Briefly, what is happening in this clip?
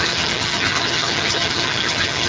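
Aquarium filtration running: a steady rush of moving water over a constant low electrical hum from the pump. The texture shifts slightly a few times.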